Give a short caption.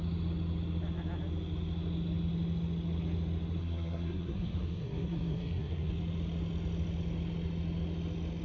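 Engine of a pom-pom boat, a tugboat pushing a barge, running steadily with a deep, even hum.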